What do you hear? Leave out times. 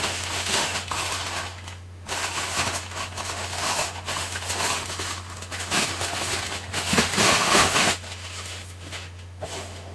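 Packaging being crinkled and rustled as it is unwrapped.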